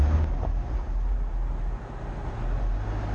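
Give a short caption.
Subaru Crosstrek's flat-four boxer engine pulling the car slowly over a rough dirt trail, its revs rising and falling several times over a steady low rumble of tyres and body noise.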